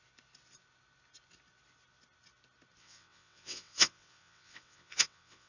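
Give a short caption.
Light taps and small clicks of a circuit board being handled and pressed into a small plastic device housing.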